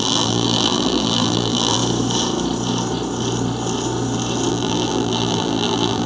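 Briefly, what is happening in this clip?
A chisel bevel grinding against the turning stone of a Rikon 8-inch wet sharpener: a steady rasping scrape over the low hum of the sharpener's motor.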